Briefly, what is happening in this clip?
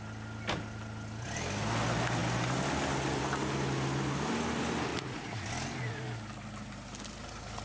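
Jeep Wrangler Rubicon engine idling.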